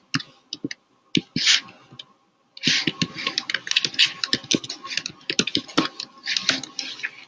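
Typing on a computer keyboard: a few scattered keystrokes, then a fast, dense run of key clicks from about two and a half seconds in.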